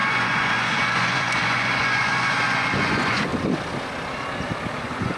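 Case IH Maxxum 120 tractor's diesel engine running steadily under load as it pulls a five-furrow plough, with a steady whine above the engine note. A little over halfway through, the sound cuts abruptly to a quieter, duller engine with some low rumbling.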